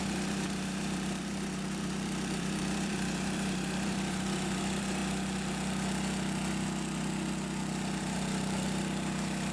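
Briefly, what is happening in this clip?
Small gasoline engine of a 2-inch water pump, a high-banker-sized pump, running steadily and struggling to feed a dredge sluice box.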